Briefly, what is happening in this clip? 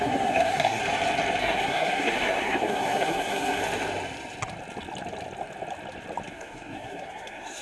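Scuba breathing heard underwater through the camera housing.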